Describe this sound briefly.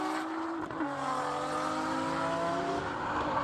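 Nissan GT-R engines accelerating hard on track.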